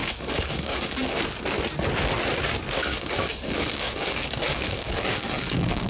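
Inflated latex modelling balloons rubbing and crinkling against each other and the hands as they are twisted and handled, in irregular short rubs, with a louder sharp one near the end.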